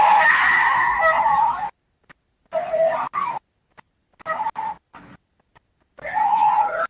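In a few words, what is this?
cougar and bear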